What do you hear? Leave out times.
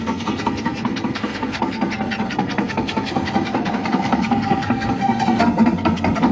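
Electric chip-slicing machine running, its 180-watt motor spinning the blade disc with a steady hum and rapid fine ticking as produce is fed through the tubes and sliced.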